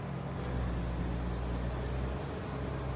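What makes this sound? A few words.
vehicle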